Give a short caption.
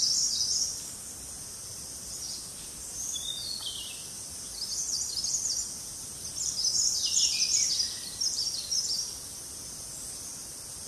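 Hill-forest ambience of birds and insects.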